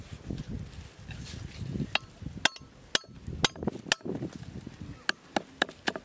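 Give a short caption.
Cleaver chopping green stalks on a wooden chopping board.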